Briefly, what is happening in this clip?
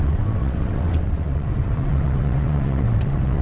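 Cockpit noise of a Beechcraft Premier I jet on its takeoff roll, liftoff and initial climb: a steady rumble of its twin turbofans at takeoff power and the rushing air.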